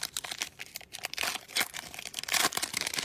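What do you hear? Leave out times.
Foil wrapper of a Panini Illusions basketball card pack being torn open and crinkled by hand: a dense run of sharp crackles.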